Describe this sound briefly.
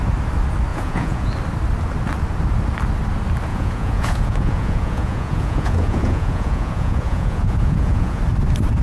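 Wind rumbling on the microphone, with scattered faint ticks and clicks.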